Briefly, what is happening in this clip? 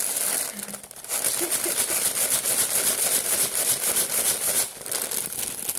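McDonald's Shake Shake Fries paper bag being shaken hard to coat the fries in their seasoning: fast, rhythmic paper rustling.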